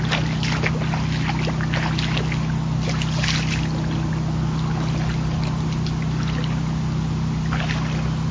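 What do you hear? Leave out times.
A steady low engine drone, even and unbroken.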